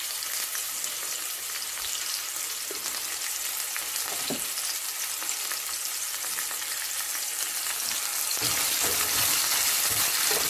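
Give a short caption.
Sliced onions, garlic and green chillies sizzling in hot oil in an aluminium karahi while being stirred with a wooden spatula.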